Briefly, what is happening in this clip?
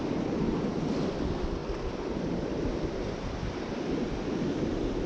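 Sea surf breaking and washing over rocks, a steady rush of water noise, with wind buffeting the microphone.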